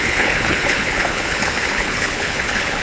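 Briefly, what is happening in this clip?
Steady city street ambience: a constant hiss of traffic and passers-by, with a few faint clicks.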